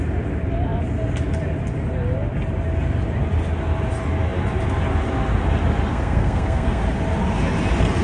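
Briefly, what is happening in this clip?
City street ambience: a steady rumble of traffic with voices of passers-by.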